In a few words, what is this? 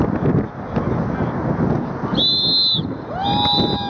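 whistle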